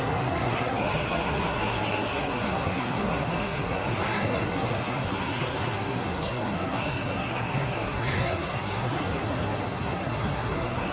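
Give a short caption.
Spring forest ambience.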